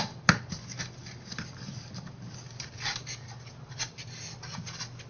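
Thin wooden kit pieces handled and fitted together by hand: a few sharp clicks and knocks in the first second as slotted parts are pushed into place, then scattered smaller taps with wood scraping and rubbing on wood.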